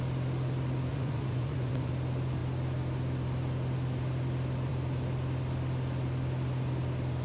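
Cessna 182 Skylane's piston engine and propeller droning steadily, held at a constant approach power setting.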